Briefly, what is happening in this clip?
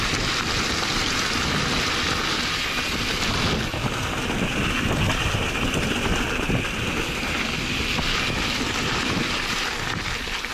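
Wind buffeting the microphone of a camera carried on a mountain bike ride, over the rumble of knobby tyres on a dirt trail and the bike rattling over bumps.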